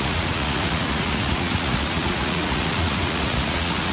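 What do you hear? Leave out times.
Water cascading down the many terraced concrete steps of a large sunken fountain: a steady, even rush of falling water.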